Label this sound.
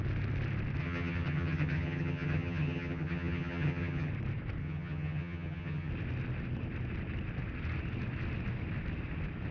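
motorcycle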